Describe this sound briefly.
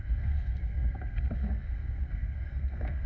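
Vehicle driving on a snow-covered road in a blizzard, heard from inside: a loud, steady low rumble of engine and road noise, with irregular clicks and knocks throughout.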